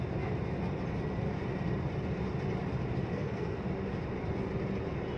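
Steady engine and road noise inside the cab of a moving diesel truck cruising on the highway, a constant low drone with no change in pace.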